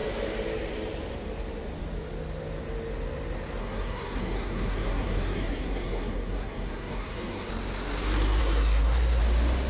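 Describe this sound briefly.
Road traffic passing: trucks and a minibus driving by one after another, their engines a low rumble that swells as each goes past.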